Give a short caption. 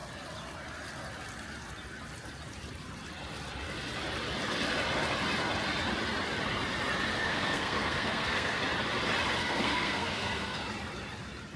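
Steady outdoor background noise.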